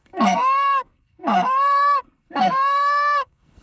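Hand-blown goose call sounding three long honks, each breaking sharply from a low note up to a high held note.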